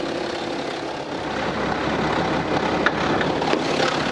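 BMW X3 30d's N57 3.0-litre six-cylinder diesel idling with a periodic rattling from the timing chain, which the mechanic judges to be a stretched chain striking its guides.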